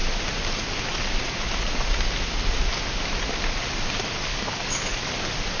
neoscenes: Blue Mountains in the rain